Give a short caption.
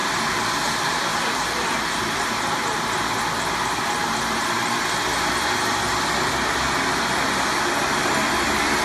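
A helicopter running on the ground with its main rotor turning.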